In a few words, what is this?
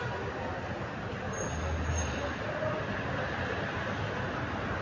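car horn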